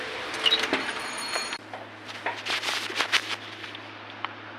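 A steady rushing noise that cuts off abruptly under two seconds in. A steady low hum follows, with a quick run of light clicks and knocks about a second later.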